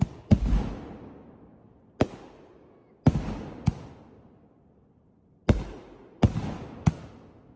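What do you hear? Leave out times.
Hands of Time consumer fireworks cake firing shot after shot.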